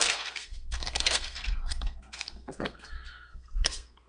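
Bible pages rustling and being turned, a soft, irregular papery crackle with small clicks. A single sharper knock comes near the end.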